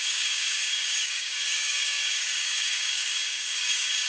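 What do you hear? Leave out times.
Chainsaw running steadily as it cuts into an ash tree.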